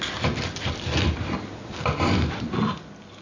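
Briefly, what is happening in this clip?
A knife sawing back and forth through smoked bison ribs on a wooden cutting board.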